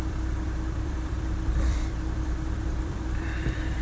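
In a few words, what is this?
truck engine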